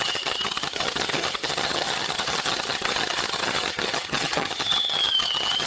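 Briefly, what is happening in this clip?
Consumer ground firework spraying sparks with a steady hiss and rapid crackling pops throughout.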